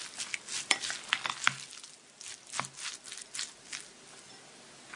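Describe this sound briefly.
A rice paddle mixing vinegared sushi rice in a glass bowl: a run of short clicks, taps and squishes from the paddle working the rice and knocking the bowl, with a couple of duller thuds.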